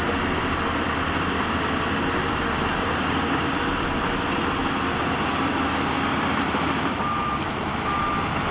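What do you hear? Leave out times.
Heavy diesel earth-moving machinery running steadily under work.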